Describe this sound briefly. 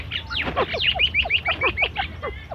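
Partridges (teetar) giving soft, rapid, repeated clucking calls mixed with short high chirps, over a low steady rumble.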